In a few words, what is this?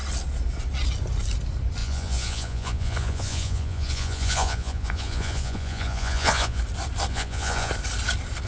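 handling noise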